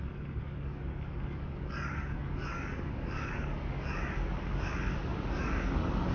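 A crow cawing seven times in an even series, starting about one and a half seconds in, over a steady low rumble.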